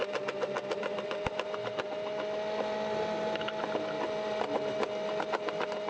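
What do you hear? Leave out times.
Electric drive of a 1/16-scale RC jaw crusher model running, a steady whine slowly rising in pitch over a fast rattle.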